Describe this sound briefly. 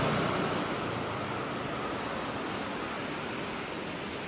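Steady rushing outdoor noise of wind on the microphone and city street ambience, with a low rumble early on.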